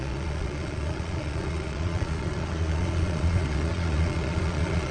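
Refrigeration vacuum pump running with a steady low drone while it evacuates a car's air-conditioning system through a leaking service-port coupler.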